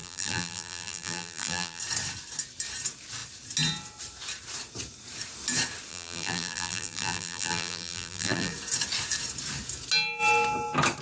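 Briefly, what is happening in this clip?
Dried anchovies being dry-roasted and tossed in a pan with wooden chopsticks: a steady, irregular rustle and clicking of the small dry fish against the pan and the sticks.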